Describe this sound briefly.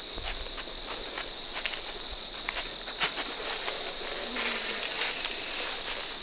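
Whitetail deer stepping through dry leaf litter: irregular crunching steps and rustles, with a steady high-pitched whine underneath.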